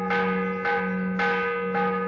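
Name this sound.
church bell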